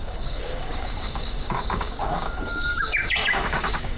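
Insects droning in a steady, high, even buzz, and a bird singing about two seconds in: one long held whistle followed by a quick higher, trilled flourish.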